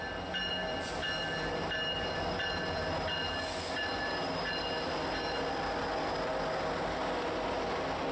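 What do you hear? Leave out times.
Norfolk Southern SD70M-2 diesel locomotive leading a coal train past, sounding its chime horn in a series of long blasts.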